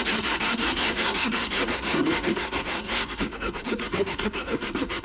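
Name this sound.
sandpaper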